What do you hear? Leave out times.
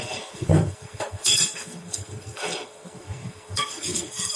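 Knife cutting through a crisp pan-fried börek on a glass serving plate: a run of small scrapes and clicks as the blade meets the glass.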